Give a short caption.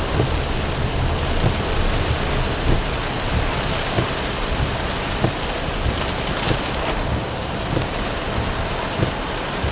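Heavy storm rain drumming on a car, heard from inside, with deep thunder rumbling underneath.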